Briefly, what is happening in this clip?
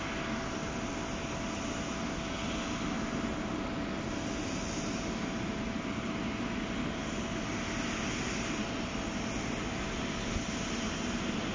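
Boeing 777-300ER's GE90 jet engines running at taxi power: a steady jet whine and rumble that grows a little louder as the airliner taxis closer.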